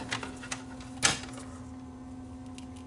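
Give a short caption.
Small clicks and light handling noise from electrical wire leads being twisted together by hand.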